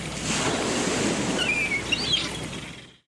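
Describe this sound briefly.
Ocean surf washing steadily.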